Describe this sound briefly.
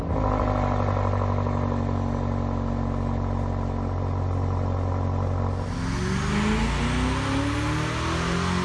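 BMW M5 F90's twin-turbo V8 through a Remus aftermarket exhaust.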